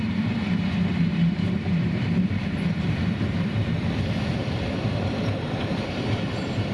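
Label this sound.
train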